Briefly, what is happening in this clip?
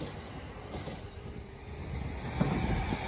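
A JR Sobu Line local electric train moving along the platform and slowing, its wheels clicking rhythmically over the rail joints.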